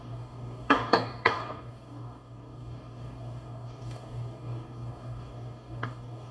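A ceramic bowl knocking against a glass tabletop: three quick ringing clinks a little over half a second in, then a faint click near the end. A steady low hum runs underneath.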